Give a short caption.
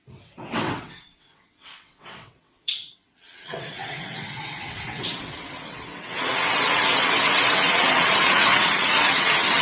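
A few short rubbing and handling sounds.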